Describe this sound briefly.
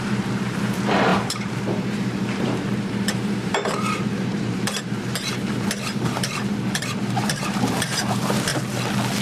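Beaten egg sizzling on a flat steel griddle.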